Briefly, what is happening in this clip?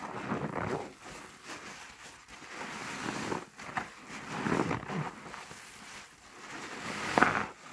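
Soapy HDX sponges being squeezed and squished in thick suds by gloved hands.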